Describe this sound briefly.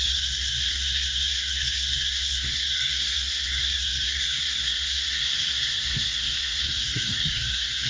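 Chorus of cicadas shrilling, a steady high-pitched drone without a break.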